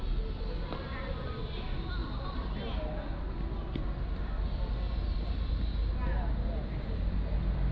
坂里國民小學, Beigan Township - Small village
next to the school, Traffic Sound, Small village